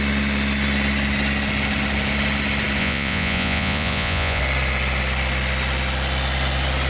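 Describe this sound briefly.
Peugeot Boxer's diesel engine, running with its newly fitted fuel filter.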